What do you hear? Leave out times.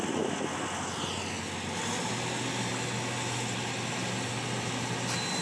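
Cherry picker (boom lift) engine running steadily.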